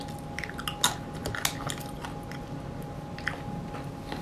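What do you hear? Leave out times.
Close-up biting and chewing of coated ice cream bars: irregular small crackles and crunches of the hard shell breaking, between softer chewing. A faint steady hum sits underneath.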